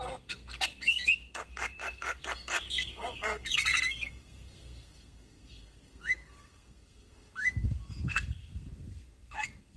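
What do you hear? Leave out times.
Male Javan myna singing.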